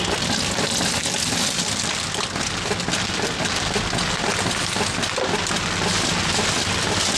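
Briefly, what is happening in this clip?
Table fan running with a steady low hum while paint, glitter and sequins spatter onto its spinning surface in a dense, rain-like patter.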